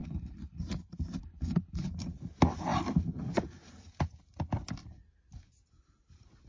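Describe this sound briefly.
Close handling noise from a plastic N-scale trolley model being unscrewed with a precision screwdriver: a dense run of rubbing, scraping and small clicks of the driver and fingers on the body.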